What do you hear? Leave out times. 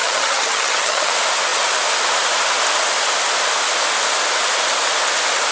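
Shallow river rushing over a bed of rocks and boulders, a steady even rush.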